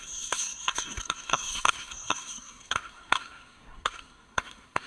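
A ground fountain firework spraying sparks, with a wavering high whistle for about the first three seconds. Irregular sharp pops and cracks sound among it and go on after the whistle stops.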